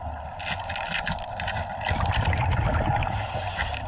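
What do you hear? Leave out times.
Scuba breathing heard underwater.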